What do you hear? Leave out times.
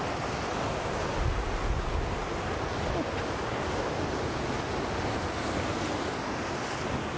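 Rough sea surf washing and breaking against a rocky shore in a continuous roar of noise.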